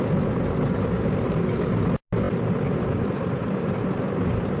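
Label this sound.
pencil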